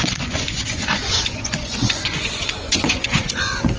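Irregular clicks, knocks and rattles from a gill net and fish being handled in a small boat.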